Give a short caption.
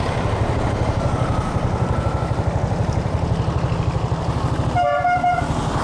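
Small motorcycle engine idling with a steady, fast low putter.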